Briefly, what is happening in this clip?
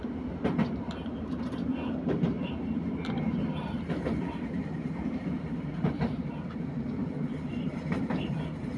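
Inside a JR Hokkaido H100-series diesel railcar under way: the engine's steady drone under the clickety-clack of wheels over rail joints.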